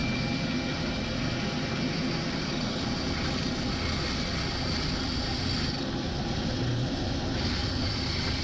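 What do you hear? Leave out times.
Bandsaw running steadily while it cuts a cured epoxy-resin block packed with colored pencils.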